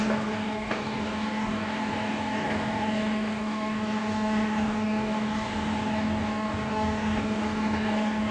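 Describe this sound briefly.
Steady electrical hum, with a few faint clicks scattered through it.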